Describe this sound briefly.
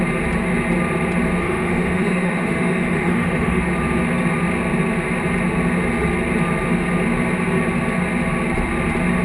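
Case IH tractor engine running steadily while pulling a field cultivator, heard from inside the cab as an even drone.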